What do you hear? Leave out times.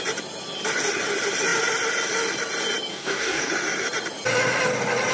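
Large manual lathe turning the rim of a big cast gear blank, the tool bit cutting the metal with a steady screeching, whining noise.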